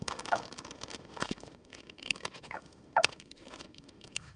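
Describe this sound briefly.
Cables and connectors being handled and plugged into a small plastic HDMI KVM switch: irregular light clicks, taps and rustles of cords sliding over a laptop lid.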